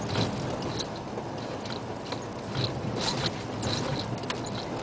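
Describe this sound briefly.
Isuzu Giga dump truck driving slowly along a gravel road, heard from inside the cab: a steady low diesel engine drone with frequent irregular clicks and rattles.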